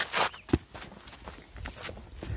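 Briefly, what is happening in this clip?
Footsteps on a sandy, rocky trail at a walking pace: a steady run of irregular short scuffs and clicks.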